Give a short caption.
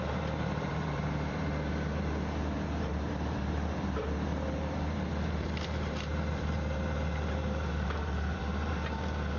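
Excavator's diesel engine running steadily at an even pitch while it pulls down charred timber. A few sharp cracks of burnt wood breaking sound over the engine.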